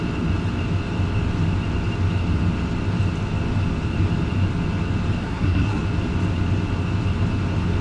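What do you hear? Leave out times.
Energy Kinetics EK1 oil boiler with Carlin EZ1 burner running: a steady drone with a low rumble and a few faint steady tones, reading about 49 to 52 dB on a sound meter.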